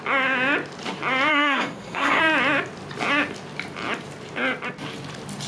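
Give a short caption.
Husky mother licking a newborn puppy clean: wet, irregular licking and smacking with a few sharp clicks.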